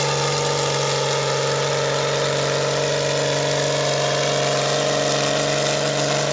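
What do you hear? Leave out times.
Case IH MX150 tractor's diesel engine held at full throttle under heavy load, pulling a weight-transfer sled with a steady, even note.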